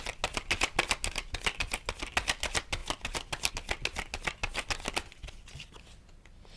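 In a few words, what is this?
playing cards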